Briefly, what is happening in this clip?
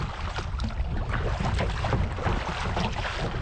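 Strong wind buffeting the microphone in a steady low rumble, with choppy lake water splashing and slapping against a kayak's bow.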